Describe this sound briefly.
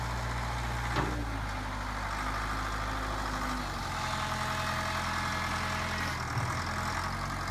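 Case 336 diesel engine of a 1977 Case 680E backhoe-loader running.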